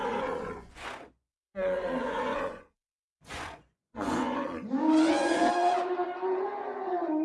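Wild animal calls: a few short, rough calls with silent gaps between them, then one long pitched call starting about four and a half seconds in.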